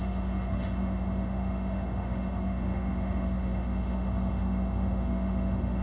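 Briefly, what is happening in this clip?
Steady low machine hum that holds an even level throughout.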